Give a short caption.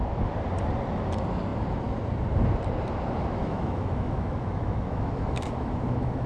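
Steady outdoor rumble of street traffic and wind on the microphone, with a few short faint clicks.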